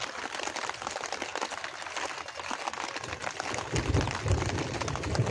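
Heavy rain falling, a dense crackling patter of drops. About three and a half seconds in, a low rumble joins it.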